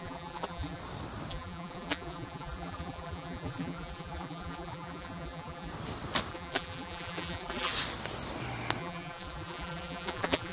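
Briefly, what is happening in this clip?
Steady high-pitched chorus of insects, with a few sharp clicks and light knocks scattered through it.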